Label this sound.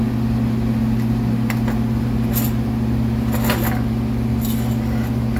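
welder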